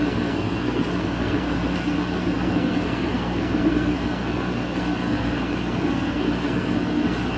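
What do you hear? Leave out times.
Laser cutter running while it engraves a design into cherry wood: a steady mechanical hum and whir that holds even throughout.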